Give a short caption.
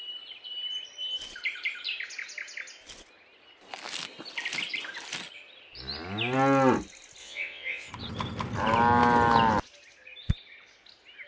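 Cows mooing.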